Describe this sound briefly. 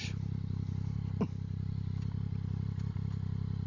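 Motorcycle engine running at a steady low note as the bike rolls to a stop.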